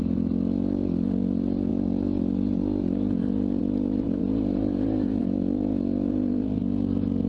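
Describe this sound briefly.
Yamaha YZ dirt bike's engine running under way at a fairly steady, slightly wavering pitch, with no big revs.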